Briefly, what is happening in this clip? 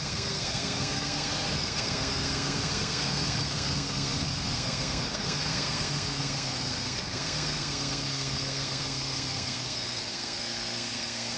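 Suzuki GSR750's inline-four engine running under way, its pitch rising and falling again and again as the rider opens and closes the throttle.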